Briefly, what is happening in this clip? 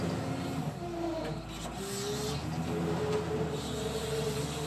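Case W130 wheel loader's diesel engine running under load as the bucket pushes brush, heard from the operator's seat.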